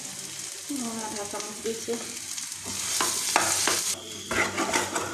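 Mashed potato and fried onion sizzling in a frying pan while a plastic spoon stirs and scrapes through it. About halfway in, the scraping gets busier and the hiss briefly louder.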